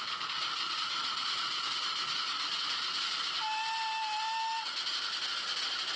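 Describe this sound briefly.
Small ridable miniature steam locomotive running with a loud, steady hiss of steam.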